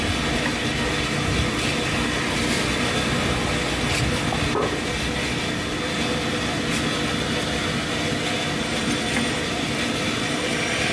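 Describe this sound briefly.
Boring machine turning a cutter bar inside a motorcycle crankcase's cylinder bore, reboring it with a steady mechanical hum.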